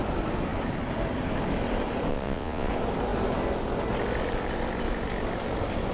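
A motor scooter's engine running steadily at road speed under a heavy rush of wind and road noise.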